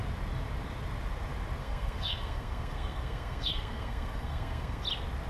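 A bird's short downward chirp, repeated evenly about every second and a half, over a steady low outdoor rumble.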